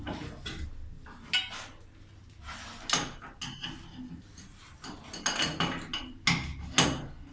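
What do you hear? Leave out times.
Irregular metallic clinks, taps and short scrapes of a hand tool working on a bidet's metal supply pipe and flexible hose fittings.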